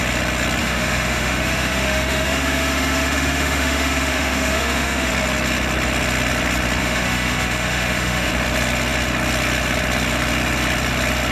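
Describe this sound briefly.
Allis-Chalmers D19 tractor engine running steadily under load, driving a PTO dynamometer during a horsepower test.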